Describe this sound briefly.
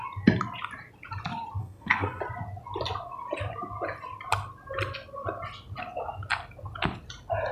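Close, wet chewing and lip-smacking of two people eating chicken and rice with their hands: a steady run of short wet smacks and clicks.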